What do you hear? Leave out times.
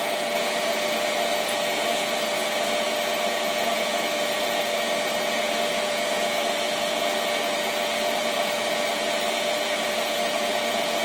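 Steady machine hum with a constant tone from the Denford Orac CNC lathe, switched on with its chuck at rest.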